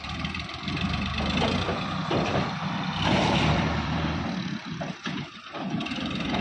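Sonalika DI 750 RX tractor's diesel engine running as it pulls away with its tipper trailer raised, the engine sound growing louder about half a second in. A brief rush of noise comes about three and a half seconds in.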